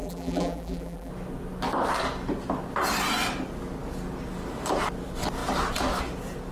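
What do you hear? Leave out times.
Kitchen knife chopping apples on a wooden cutting board: irregular knocks of the blade striking the board, with a few brief ringing clinks among them.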